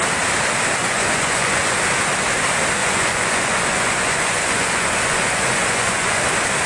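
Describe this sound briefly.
Fast, swollen river water rushing over a low concrete dam, a steady churning white-water roar.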